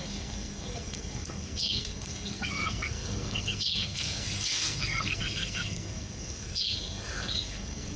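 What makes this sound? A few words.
chicken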